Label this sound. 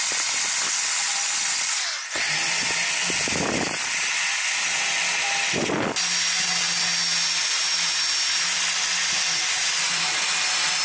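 electric drill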